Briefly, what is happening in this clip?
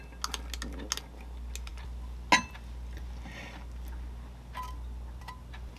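Scattered clinks and taps of dishes and utensils against a small glass bowl and a plate as a yogurt bowl and breakfast plate are put together, some with a short ringing tone.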